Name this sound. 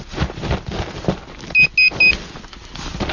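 pinpointer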